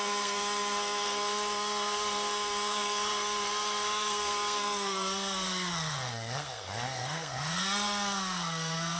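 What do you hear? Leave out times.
Ryobi two-stroke gas chainsaw running at full throttle through a log, its pitch dipping several times as the chain bites and the engine labours under load.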